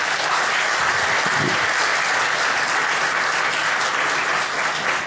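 Audience clapping, an even patter of many hands that fades out near the end.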